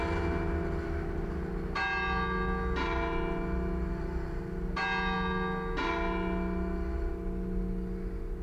Duclair, France - Duclair bells
Short recording of the Duclair bells ringing ten.